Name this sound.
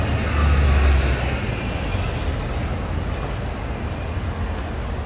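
bus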